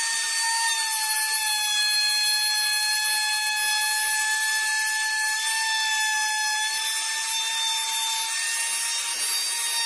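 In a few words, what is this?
router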